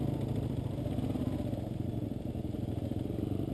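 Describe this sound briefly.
Kawasaki KLR650's single-cylinder four-stroke engine running at low trail speed, with the throttle opening up in a few short surges.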